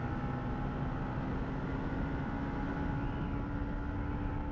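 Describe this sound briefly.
Motorcycle riding at speed.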